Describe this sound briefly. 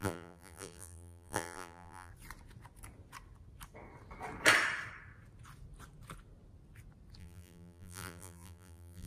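Hands handling a plastic tube of glitter and working slime.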